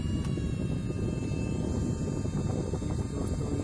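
Sunon 12 V DC cooling fan in a converted fan heater running with a steady rush of air. About half a second in, a single click as the heater's rotary switch is turned to bring in the second heating rod.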